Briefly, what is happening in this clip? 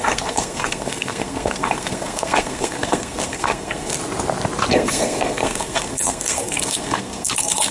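Close-up chewing of hotteok dumplings, a quick uneven run of wet mouth clicks and crisp crunches as the food is bitten and chewed.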